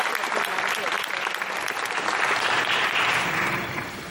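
Audience applauding. The clapping thins out and fades away near the end.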